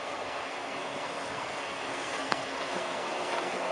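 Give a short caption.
Electric passenger train running past, a steady rumble of wheels on rails that slowly grows louder.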